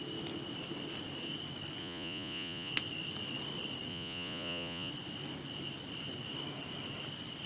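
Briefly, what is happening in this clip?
Insect chorus: a high, fast-pulsing trill with a fainter, lower trill beneath it, both steady.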